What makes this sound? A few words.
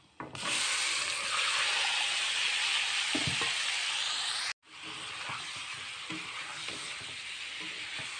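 frying fish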